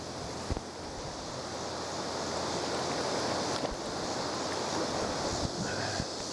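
Steady rush of flowing river water, with a single sharp knock about half a second in.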